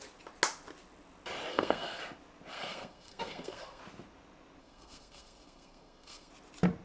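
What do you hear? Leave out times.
Objects being handled: scattered light clicks and knocks.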